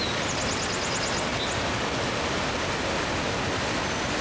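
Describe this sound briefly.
Steady rush of a river in flood pouring over and below a hydro dam, heard as an unbroken wash of water noise. Faint high chirps come and go above it.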